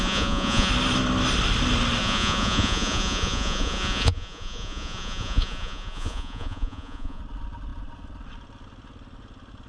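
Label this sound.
ATV engine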